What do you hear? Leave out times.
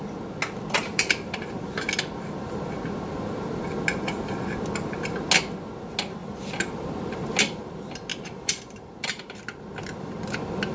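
Irregular metallic clicks and clinks of hand tools: a long extension with a ball-end Allen bit working loose the bolts of the axle heat shield under the car.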